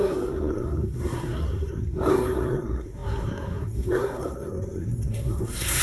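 A person breathing close to the microphone, a run of breaths about a second apart, then a louder rustle of dry leaf litter near the end as a hand reaches in to grab the snake.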